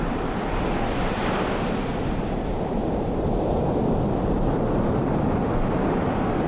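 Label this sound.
ocean waves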